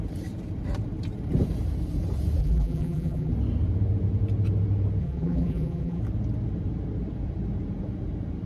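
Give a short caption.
Truck engine and road noise heard from inside the cab while driving.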